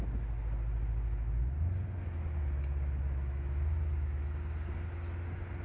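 Porsche Panamera 4S engine and exhaust running at low revs, a deep steady rumble that steps up in pitch about two seconds in, recorded through a phone microphone.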